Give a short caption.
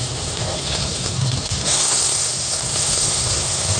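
Diced vegetables frying in oil in a wok, with a steady sizzle.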